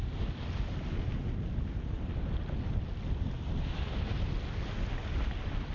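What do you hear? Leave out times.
Wind buffeting the microphone in a heavy low rumble, over small waves washing and lapping against a rocky shore.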